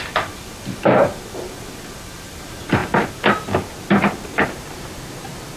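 Knocks and clunks of things being handled in a kitchen, like cupboard doors and objects set down on a counter: one solid knock under one and a half seconds in, then a quick run of lighter knocks about halfway through.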